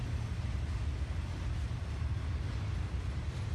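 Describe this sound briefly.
A train passing, heard as a steady low rumble.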